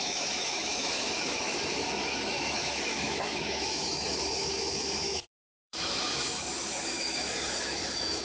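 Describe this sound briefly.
Mobile band sawmill running and sawing through an acacia log: a loud, steady mechanical noise.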